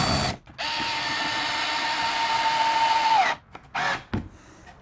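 Cordless drill running into a wooden board in two runs: a short one at the start, then a steady run of nearly three seconds whose whine drops as the motor stops. A brief noise and a few faint clicks follow near the end.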